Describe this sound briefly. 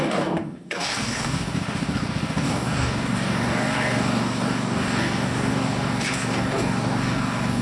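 Rough-sawn wooden boards handled and stacked onto a utility trailer, with irregular knocks and clatter of wood on wood.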